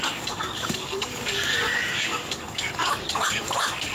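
Black-crowned night herons calling at the nest. A held call comes in the middle, then a quick run of loud, short calls near the end.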